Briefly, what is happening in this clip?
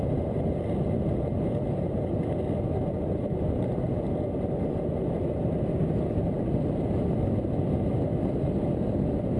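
Steady rush of wind buffeting a bike-mounted camera microphone, mixed with tyre and road noise, as an electric bicycle rides along at speed. A faint steady high tone runs underneath.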